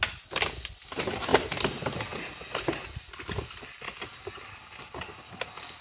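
Footsteps on a stone flagstone floor: irregular hard clicks and taps, busiest in the first few seconds and thinning out towards the end.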